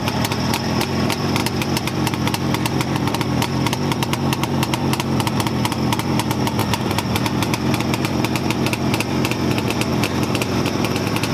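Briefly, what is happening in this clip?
Jawa 360 motorcycle's twin-cylinder two-stroke engine idling steadily.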